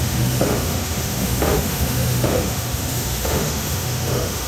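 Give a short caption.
Niagara M-200 200-ton OBI air-clutch punch press running with a steady low hum.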